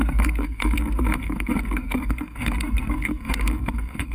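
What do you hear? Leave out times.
Wind buffeting the microphone of a camera mounted on a hang glider, a rumble that surges and eases with the gusts.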